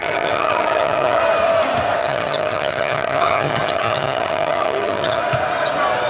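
Basketball arena crowd noise during live play, with a basketball being dribbled and sneakers squeaking on the hardwood court. A steady held tone runs under the crowd through most of it.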